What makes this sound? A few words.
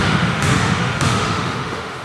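basketball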